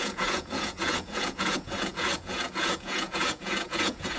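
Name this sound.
hand saw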